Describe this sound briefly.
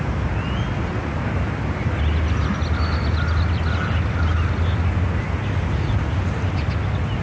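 Steady outdoor ambience, a low rumble and hiss with faint bird chirps.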